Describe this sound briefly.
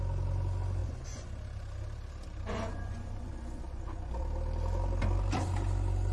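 JCB backhoe loader's diesel engine running under load, its pitch and level rising and falling as the front loader bucket digs in and tips soil, with a few brief knocks.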